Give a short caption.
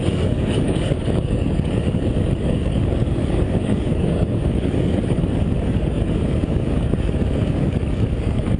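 Yamaha dirt bike engines being ridden hard on a trail.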